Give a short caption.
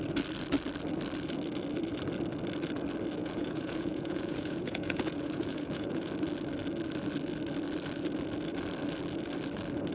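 Steady wind and road noise on a bicycle-mounted camera's microphone while riding at speed.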